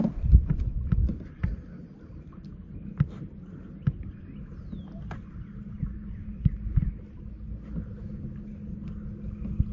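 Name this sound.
fish splash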